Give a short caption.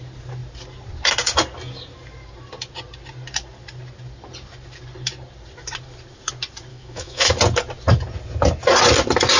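Small metal tools and parts clicking and clinking on a workbench as a screwdriver and pliers work at microwave circuit boards and components.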